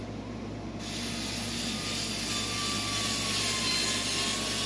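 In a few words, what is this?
cordless drill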